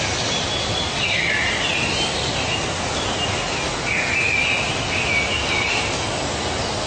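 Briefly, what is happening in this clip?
Tropical forest ambience: several birds calling in short chirping phrases at irregular intervals over a steady background hiss.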